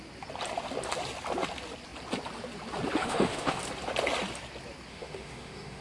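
Irregular bursts of water splashing for about four seconds, loudest near the middle: a hooked sturgeon thrashing at the surface while being played on rod and line.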